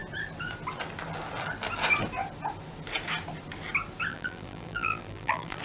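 Small puppy whimpering and yipping in a string of short, high squeaks, with a louder scuffling noise a little after one and a half seconds in.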